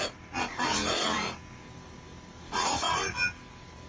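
A faint, breathy voice says short "bye-bye" syllables in three brief bursts, answering a spoken prompt and repeated back by the computer's echo audio feedback.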